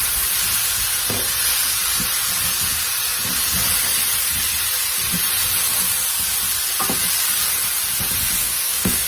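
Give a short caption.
Thin steak, onion and bell pepper chunks sizzling steadily as they are sautéed in a pan, with a wooden spoon stirring and now and then knocking against the pan.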